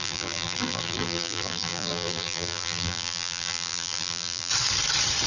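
Sliced onion, chili and garlic sizzling in hot oil in a wok, growing a little louder, while a wooden spatula scrapes and taps as they are stir-fried.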